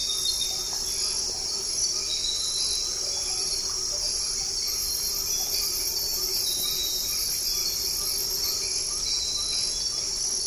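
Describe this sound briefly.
Dense chorus of jungle insects: a steady high-pitched shrill with a faster pulsing trill above it and a few faint short chirps.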